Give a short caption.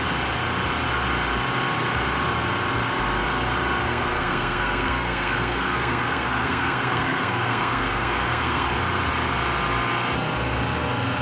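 SCE Versa electric cold-water pressure washer, its electric motor and General Pump running steadily at misting pressure, with the hiss of disinfectant atomizing from the misting nozzle.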